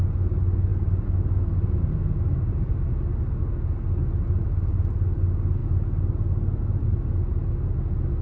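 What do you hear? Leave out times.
Steady low rumble of a car cruising at highway speed, road and driving noise heaviest in the deep bass and unchanging throughout.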